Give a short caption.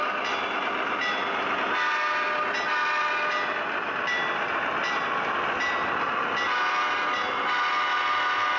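Sound decoder of an HO-scale Broadway Limited Imports GE AC6000CW model locomotive blowing its multi-note diesel horn in a series of blasts, played through the model's onboard speakers, with the simulated diesel engine running underneath.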